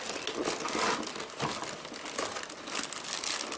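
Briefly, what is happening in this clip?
Clear plastic packaging crinkling in hands, with a cardboard box being handled, in irregular bursts and sharp clicks.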